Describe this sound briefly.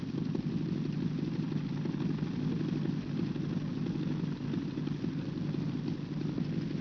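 The Spirit of St. Louis's single radial aircraft engine running steadily on the ground with a continuous low rumble, warming up before takeoff.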